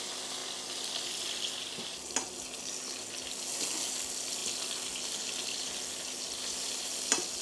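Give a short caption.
Zucchini slices frying in sunflower oil in a pan: a steady sizzle.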